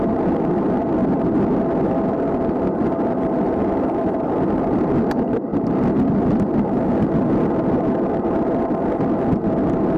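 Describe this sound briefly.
Steady rush of wind over the camera and road-bike tyres rolling on asphalt at speed, with a constant hum running through it. The rush dips briefly a few times.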